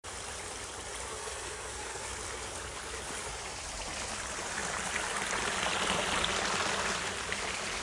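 Steady outdoor rushing noise that grows louder through the middle seconds and eases slightly near the end, over a low rumble.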